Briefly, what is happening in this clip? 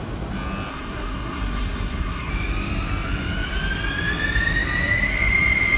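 SP1900 electric train pulling away from the platform.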